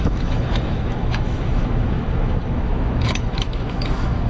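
Steady low rumble with a few sharp metallic clinks about three seconds in and near the end, from a wrench and chain knocking on a roller coaster car's steel wheel assembly as a nut is worked loose or tightened.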